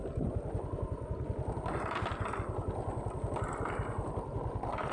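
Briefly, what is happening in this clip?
Motorcycle engine running while riding over a bumpy gravel dirt road, with crunching and rattling from the rough surface.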